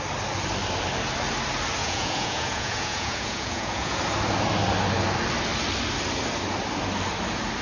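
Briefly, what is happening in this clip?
Cars passing on a rain-wet street, their tyres hissing on the wet road over a steady hiss of falling rain.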